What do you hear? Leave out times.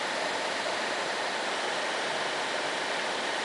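Dyson Supersonic hair dryer running, a steady rush of blown air at constant strength.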